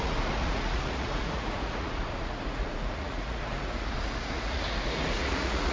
Ascolto il tuo cuore, città. I listen to your heart, city. Several chapters **SCROLL DOWN FOR ALL RECORDINGS ** - Sunday walk with ice cream and bells in the time of COVID19 Soundwalk
"Sunday walk with ice cream and bells in the time of COVID19" Soundwalk
Chapter XCIII of Ascolto il tuo cuore, città. I listen to your heart, city
Sunday, May 31st 2020. San Salvario district Turin, walk to a borderline “far” destination. One way trip eighty-two days after (but day twenty-eight of Phase II and day fifteen of Phase IIB and day nine of Phase IIC) of emergency disposition due to the epidemic of COVID19.
Start at 11:42 a.m. end at 00:18 p.m. duration of recording 26'10''
The entire path is associated with a synchronized GPS track recorded in the (kmz, kml, gpx) files downloadable here: